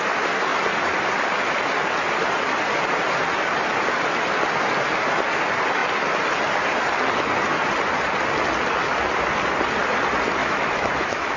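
A large audience applauding: dense, steady clapping.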